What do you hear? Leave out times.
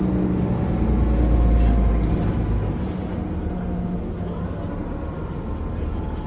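Interior sound of a Mercedes-Benz O405 GN2 articulated city bus: the diesel engine and ZF automatic gearbox running under way.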